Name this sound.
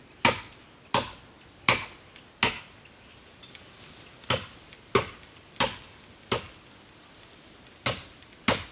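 chopping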